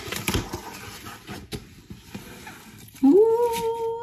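Cardboard box being opened by hand: a couple of sharp clicks and light rustling of flaps and packing, then near the end a rising, then held whine.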